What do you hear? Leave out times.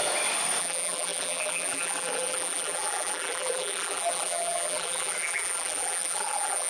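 A continuous, steady high-pitched insect trill, with faint scattered short sounds in the background.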